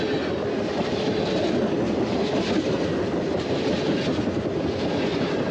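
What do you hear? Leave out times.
CN freight train locomotive horn.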